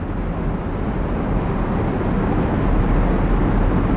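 Steady rushing background noise with a low hum underneath, growing slightly louder toward the end.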